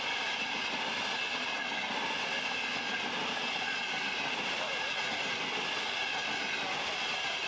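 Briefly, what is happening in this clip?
Frecciarossa high-speed electric train running through the station, a steady rushing of wheels on rail with some clatter.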